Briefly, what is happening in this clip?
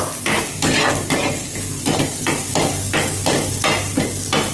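Metal ladle scraping and knocking against a metal kadai as chopped ingredients are stirred in hot oil, over a steady sizzle.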